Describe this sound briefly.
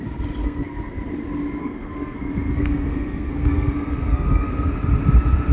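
Electric train running at the station, its motor whine rising slowly in pitch over a steady hum.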